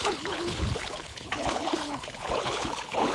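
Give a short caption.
Water sloshing and splashing in a shallow pond as people wade and move their hands and a bowl through it.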